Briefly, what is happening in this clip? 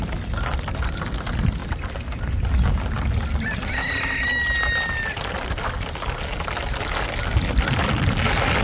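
Wind rumbling on the microphone, with water from a hose trickling into a metal trough.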